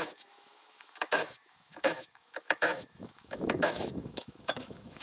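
Irregular sharp metal clicks and clanks, more than a dozen scattered over a few seconds, as of tools and jack parts being handled.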